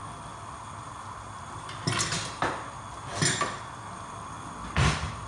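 Kitchenware clinking and knocking: about five sharp knocks and clinks in the second half, the loudest near the end, over the steady bubbling of soup boiling in the pot.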